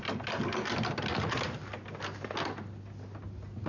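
Rapid, irregular run of sharp clicks and taps, dense for about two and a half seconds, then thinning to a single click near the end.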